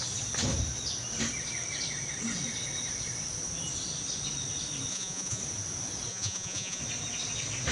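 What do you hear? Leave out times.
Steady high-pitched insect chorus, with a few scattered soft knocks.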